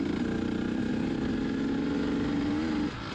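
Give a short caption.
Dirt bike engine revving up and down over and over as the rider works the throttle and shifts, heard from the bike's onboard camera.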